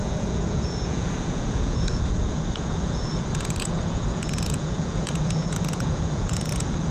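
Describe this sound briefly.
Night insects chirping over a steady low rumble.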